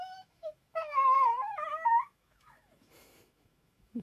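Staffordshire bull terrier whining in high, wavering cries: a short whine at the start, then a longer one lasting about a second and a half. The dog is worked up by dogs on the television.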